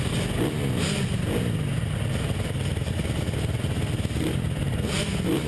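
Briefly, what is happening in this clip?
Motocross bike engines revving up and down over and over, the pitch rising and falling in quick sweeps, several engines overlapping, with scattered knocks and rattles.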